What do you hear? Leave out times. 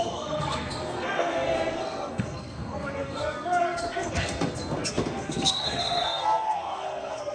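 Basketball game on a hardwood gym floor: the ball bouncing and dribbling in repeated knocks, with players and spectators calling out, echoing in a large gymnasium.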